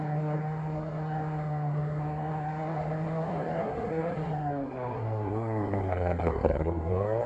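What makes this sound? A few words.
off-road vehicle engine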